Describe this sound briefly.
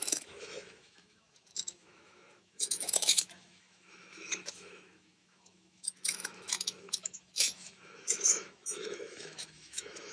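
Scissors snipping through fabric and card in short, irregular cuts, with rustling as the piece is turned and handled.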